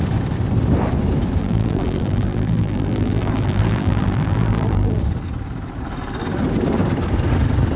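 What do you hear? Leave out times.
Motorcycle running at speed with heavy wind buffeting the microphone, a dense fluttering rush.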